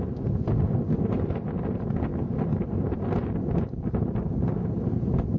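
Wind buffeting the camera's microphone, a steady low rumble that swells and dips irregularly, with scattered faint clicks.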